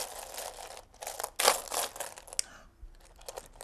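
Loose buttons clicking and rattling in a box as a hand sifts through them. Several louder stirs come in the first few seconds, then a few lighter clicks near the end.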